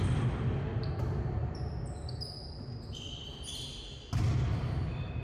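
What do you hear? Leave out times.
Volleyball being struck during a rally in a large gym hall.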